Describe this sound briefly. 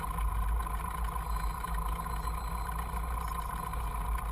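Cessna light aircraft's piston engine and propeller running steadily at low power, heard inside the cabin as a constant drone.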